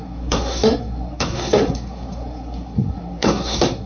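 A fillet knife being sharpened: a series of short scraping strokes of the blade against the sharpener, irregularly spaced about half a second to a second apart.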